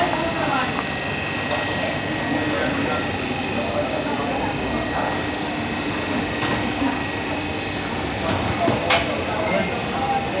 Porto, Mercado do Bolhão - short soundwalk around the stalls
a couple of man talking over coffee and sounds of crates being thrown n a near by corridor, old refrigerating unit churning out on the wall, vendors talking to each other and to customers, at the end walking by a small bistro/cafe, filled with locals, talking about something feverishly.
Porto, Portugal, September 2013